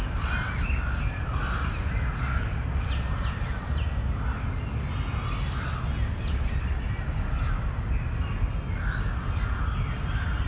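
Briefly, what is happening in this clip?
Crows cawing again and again over a steady low rumble.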